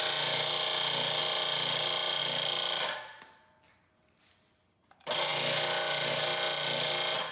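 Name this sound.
hydraulic pump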